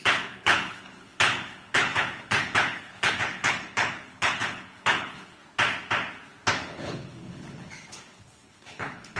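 Chalk tapping and scraping on a chalkboard as a formula is written: a quick run of short, sharp strokes, two or three a second, growing fainter in the last few seconds.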